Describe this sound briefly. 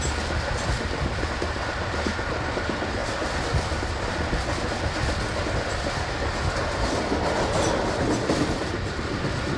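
Tezgam Express passenger train running at speed, heard from a coach window: a steady rumble with the clickety-clack of wheels over rail joints and occasional sharp clacks.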